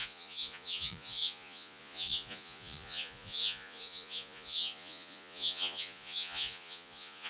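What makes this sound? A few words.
bird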